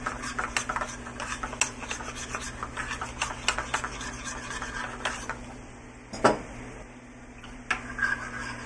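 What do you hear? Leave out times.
A metal spoon stirring and scraping round a small bowl, mixing flour and water into a slurry for thickening a sauce. There is a steady run of small scrapes and ticks, with several sharper knocks of the spoon against the bowl.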